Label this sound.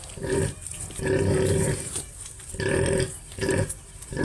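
pig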